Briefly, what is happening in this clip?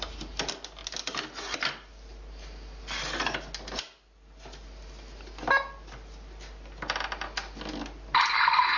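LIMO TOY toy washing machine running. A few clicks of handling and button presses come first.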